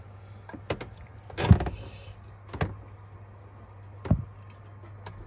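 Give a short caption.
A softened rubber hose being forced and twisted onto a flanged metal pipe, with several sharp knocks and rubbing squeaks of rubber and metal.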